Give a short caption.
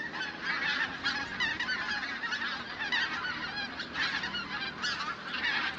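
A large flock of birds calling continuously, many short calls overlapping into a dense chorus.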